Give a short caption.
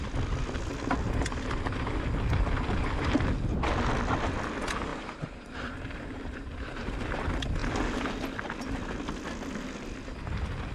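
Mountain bike rolling fast down a rocky gravel trail: tyres crunching and clattering over loose stones, with many small rattles from the bike and heavy wind rumble on the microphone.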